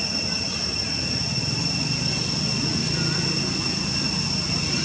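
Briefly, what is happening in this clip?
Steady high-pitched drone of insects, with a low rumble underneath.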